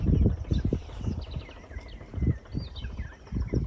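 Birds in a tree calling: short high chirps and whistles, several gliding downward, with a stepped falling series about three seconds in, over a few low knocks.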